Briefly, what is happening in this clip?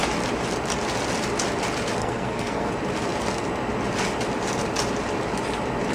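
Steady low rumbling background noise, with a few faint, scattered rustles and taps from kittens scrabbling on tissue paper and cardboard.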